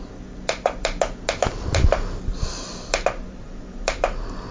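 Push buttons on a small handheld control pad clicking as they are pressed: a quick run of about six clicks, then two pairs of clicks, with a soft low thump in between.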